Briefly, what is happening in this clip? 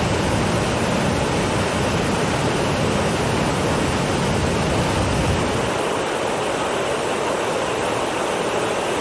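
Salto Ucaima waterfall: a steady, loud rush of heavy water crashing and churning over the falls.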